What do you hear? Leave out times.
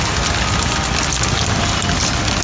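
A wet nylon cast net being pulled and shaken over mud and a catch of small fish, making scattered light crackles and patters over a steady low rumble.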